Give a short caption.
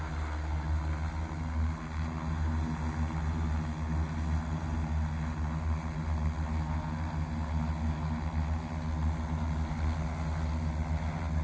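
Large X1400 industrial multirotor drone hovering, its motors and propellers giving a steady low hum that holds at one pitch.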